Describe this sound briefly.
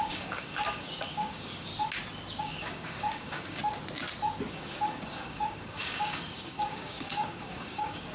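Birds calling.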